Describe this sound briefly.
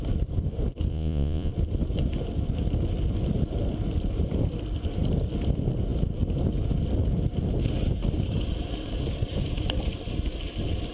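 Mountain bike ridden over a bumpy dirt forest trail, heard from a GoPro Hero HD mounted on the rider or bike: a steady low rumble of tyres and wind on the microphone, with constant small rattles and knocks from the bike over the rough ground.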